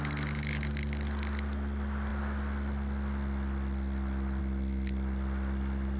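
Steady hum with several fixed pitches from the Flex Innovations RV8's electric motor and propeller in cruising flight, picked up by the onboard camera. A few faint clicks sound near the start and again at the very end.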